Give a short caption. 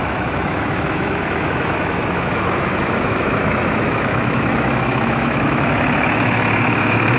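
Diesel farm tractors driving past one after another in a slow convoy, their engines running steadily.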